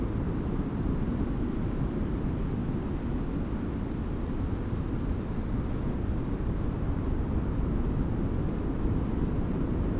Coastal Forest, Atiu Cookinseln - Coastal Rain Forest at night, no rain.
Soundscape of the coastal rainforest at night. The forest is unique on Atiu with a lush vegetation and a closed canopy. The squealing calls in the recording are from a chattering Kingfisher, a bird species endemic to the Cook Islands. Otherwise there is a host of insects, twigs and leaves cracking and/or falling and of course in the background the ever present roar of waves on the outer reef. Recorded with a Sound Devices 702 field recorder and a modified Crown - SASS setup incorporating two Sennheiser mkh 20 microphones.